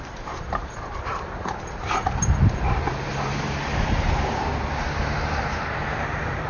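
Giant schnauzer's claws clicking and tapping on a hard floor as the dog moves about, in scattered quick taps, over a steady low hum.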